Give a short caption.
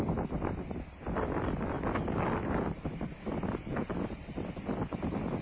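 Strong wind buffeting the microphone in uneven gusts, over the wash of choppy sea waves.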